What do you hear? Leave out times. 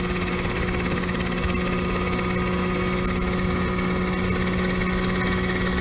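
Dynali H3 ultralight helicopter on floats running on the water: a steady engine and rotor drone that grows slowly louder as it comes closer.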